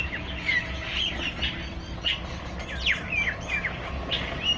本福村, Liuqiu Township - Birds singing
Birds singing, Traffic Sound
Zoom H2n MS +XY
Liouciou Township, Pingtung County, Taiwan, 1 November